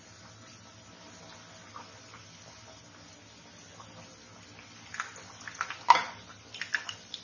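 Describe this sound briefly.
Hot oil sizzling around sweet jaggery-and-wheat-flour patties as they deep-fry in a wok.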